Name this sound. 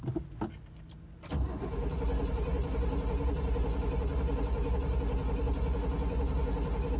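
car starter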